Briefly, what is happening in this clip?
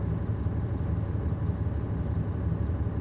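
Caterpillar C13 ACERT inline-six diesel of a 2009 NABI 40-foot transit bus, heard from the back of the cabin, running steadily.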